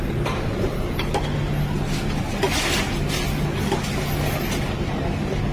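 Steady background traffic noise with a low, even hum, and a few light clicks and taps.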